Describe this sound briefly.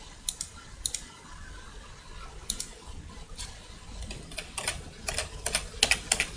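Irregular computer keyboard and mouse clicks close by, over children's voices from outdoors as they play a chasing game.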